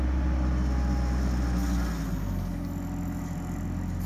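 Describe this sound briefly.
Caterpillar 902 compact wheel loader's diesel engine running as the machine drives and manoeuvres.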